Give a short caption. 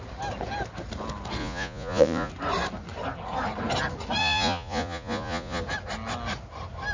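Flock of domestic geese honking repeatedly, many calls overlapping, with a few louder drawn-out honks standing out.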